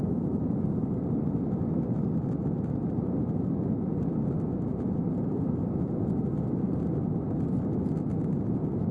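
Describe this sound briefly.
Cabin noise inside an Airbus A321-212 climbing out after takeoff: a loud, steady drone of its CFM56 turbofan engines and the airflow, heard from a window seat over the wing.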